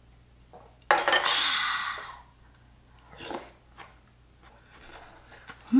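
Eating sounds: a loud slurp of hot stew from a spoon, lasting about a second, then a spoon clinking on a bowl and small eating sounds, ending in a short hummed "mmm" that rises and falls.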